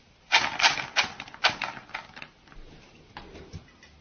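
Dry dog kibble pouring from a plastic scoop into a clear bowl: a quick, dense run of rattling clicks about half a second in that thins out to scattered ticks.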